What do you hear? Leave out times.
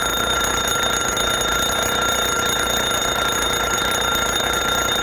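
Alarm clock ringing steadily without a break, a high, unchanging ring.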